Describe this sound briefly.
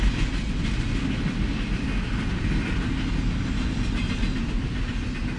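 Double-stack intermodal freight train's container well cars rolling steadily past, a continuous low rumble of wheels on rail.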